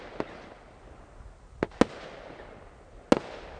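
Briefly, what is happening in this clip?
'King Of Palms' firework cake firing its shots one after another.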